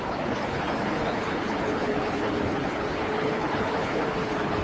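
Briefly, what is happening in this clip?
Freight cars rolling across a steel girder railway bridge: a steady rumble of wheels on rail.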